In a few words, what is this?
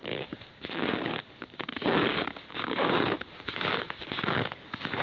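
footsteps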